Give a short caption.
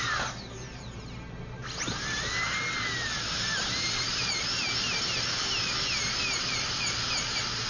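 Dental drill whining, its pitch wavering as it grinds down a high spot on the bite, shown by a blue mark, to even the bite.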